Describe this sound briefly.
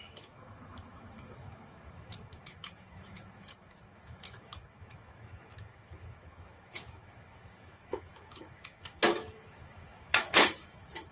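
Hand tools working on the solenoid's metal bolts: scattered light clicks and ticks of a wrench and socket.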